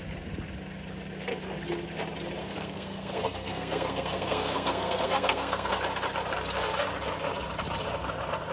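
An engine idling steadily at an even speed.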